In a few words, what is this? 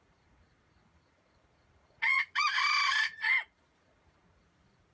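rooster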